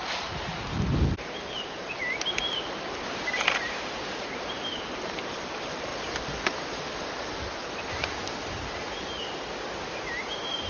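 A bird giving short, scattered whistled chirps over quiet woodland ambience, with a few sharp clicks and a low bump about half a second in.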